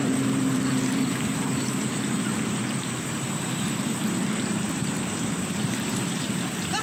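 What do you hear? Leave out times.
Canada goose drinking at the water's edge: faint trickling and dribbling of water from its bill over steady outdoor background noise.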